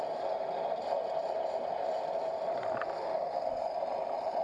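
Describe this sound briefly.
Steady, even mechanical drone from a Lada Niva (VAZ 2121) being winched forward out of deep mud on a cable from its front bumper.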